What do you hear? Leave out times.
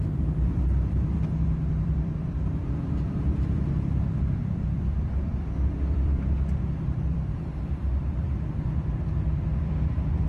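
Volvo FH 500 truck's 13-litre inline-six diesel engine running steadily with a low drone.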